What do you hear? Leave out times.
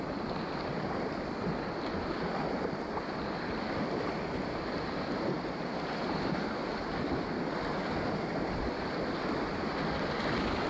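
Whitewater rapids rushing and churning around a kayak in a steady wash of noise, with wind on the microphone adding an uneven low rumble.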